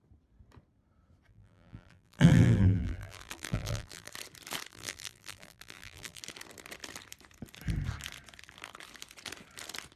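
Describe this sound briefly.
A foil trading card pack wrapper being torn open and handled, with dense, irregular crinkling and tearing.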